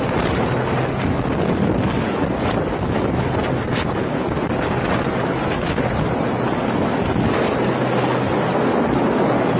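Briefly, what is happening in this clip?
Wind buffeting a phone's microphone: a loud, steady rushing noise, with a few brief bumps.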